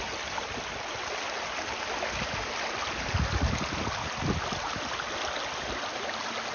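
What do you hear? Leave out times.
The Spree river rushing steadily.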